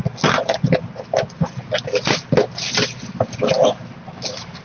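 Hands handling trading-card boxes and their packaging: irregular clicks, taps and rustles, the loudest just at the start.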